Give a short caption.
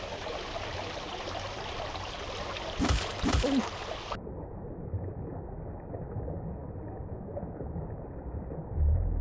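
Water of a small, shallow stream flowing steadily.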